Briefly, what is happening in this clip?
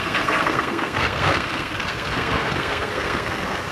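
Wind buffeting the microphone of a moving motorbike, with a steady rumble of engine and road noise underneath.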